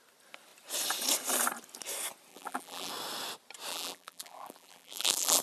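Person slurping noodles from a bowl of kimchi noodle soup, several separate hissing slurps with chewing between; the longest slurp comes about halfway through.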